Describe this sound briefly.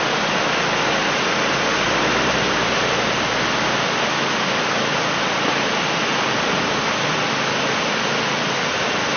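Steady rushing of a tall waterfall plunging down a rock face into its pool.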